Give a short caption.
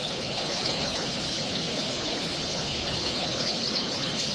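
Steady din of a large bird show hall: many caged finches and canaries chirping and singing at once, blended into a continuous wash of sound.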